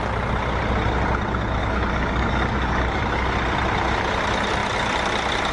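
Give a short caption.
Mercedes-Benz MBE4000 12-litre inline-six diesel of a semi truck idling steadily.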